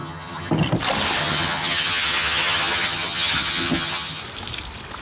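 Water poured from a plastic bucket splashing onto a corrugated shed roof: a knock about half a second in, then a rush of splashing that is loudest in the middle and dies down to a trickle near the end.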